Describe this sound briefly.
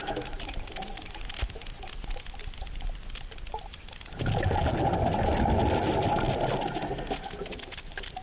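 Scuba diver's exhaled breath bubbling out of the regulator, heard underwater.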